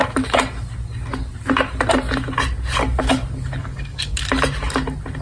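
Irregular small clicks, taps and scrapes of pliers and a fuel line being worked through the plastic fuel tank of a Husqvarna 128LD trimmer, over a low steady hum.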